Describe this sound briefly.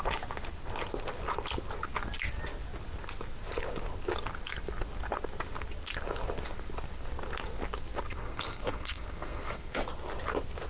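A person eating curried meat and rice by hand: chewing, lip-smacking and biting and sucking meat off a bone, heard as many irregular wet clicks and smacks.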